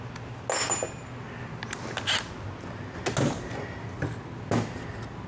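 Metal parts of an automatic transmission's front pump clinking and knocking as they are handled on a steel workbench. A sharp clink with a brief metallic ring about a second in, then several duller knocks about a second apart.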